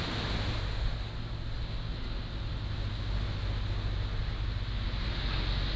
馬鼻灣海濱公園, Beigan Township - Waterfront Park
Waterfront Park, On the coast, Sound of the waves, Birds singing
福建省, Mainland - Taiwan Border, 15 October 2014, ~15:00